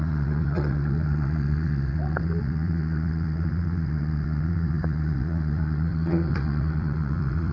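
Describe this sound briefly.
Hanix H55DR mini excavator's diesel engine running steadily while the boom, arm and bucket are worked, with a few sharp knocks.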